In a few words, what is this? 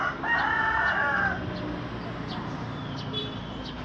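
rooster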